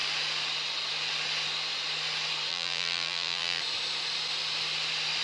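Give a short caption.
Electric angle grinder with an abrasive disc running at speed and sanding the steel of a pruner, with a steady motor whine.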